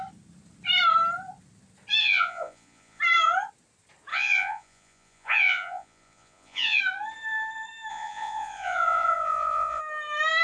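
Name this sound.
kitten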